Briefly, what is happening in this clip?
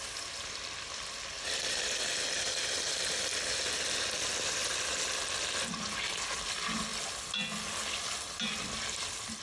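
Slices of linguiça sausage sizzling as they fry in a hot pot, with a few sharp knocks.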